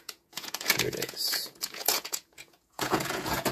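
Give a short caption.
Small clear plastic zip bags being handled, crinkling in long stretches of rustle with a few light clicks.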